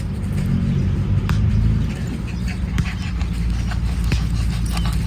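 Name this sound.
impacts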